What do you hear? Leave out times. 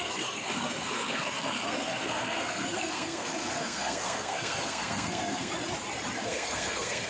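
Fast stream water rushing and foaming over rocks, a steady loud hiss of white water.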